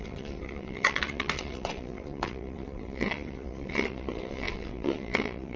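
Close-up biting and chewing of crisp Coca-Cola Oreo sandwich cookies: a quick cluster of crunches about a second in, then a run of softer, regular chews.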